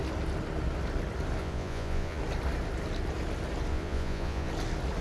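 Steady low wind rumble buffeting the microphone, over the wash of sea water against the rocks.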